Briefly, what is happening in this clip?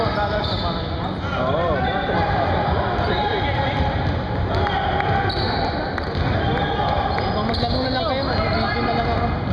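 Basketball bouncing on a hardwood gym floor amid players' voices and calls, with the echo of a large hall.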